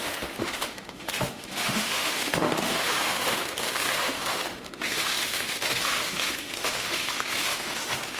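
Foil trading-card pack wrappers crinkling and rustling as they are gathered up by hand, with an empty cardboard card box being handled. The crinkling is steady apart from a short break about four and a half seconds in.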